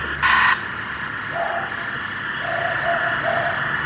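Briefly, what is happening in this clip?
Radio-style static hiss that starts abruptly out of silence.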